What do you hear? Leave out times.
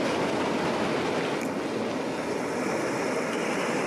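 Sea waves washing onto the beach.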